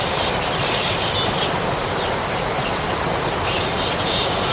南坑一號橋, 埔里鎮成功里 - Birds and Chicken sounds
early morning, Birdsong, Chicken sounds
Zoom H2n MS+XY